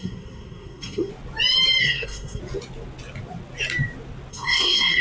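Kitten meowing loudly: two long, high mews, the first arching up then down and the second longer and slowly falling, with a short mew between them. It is a kitten calling at a closed door to be let out.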